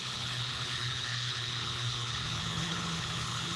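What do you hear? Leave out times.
Electric angle grinder with a cutoff wheel cutting through a metal strip: a loud, steady high whine over a grinding hiss.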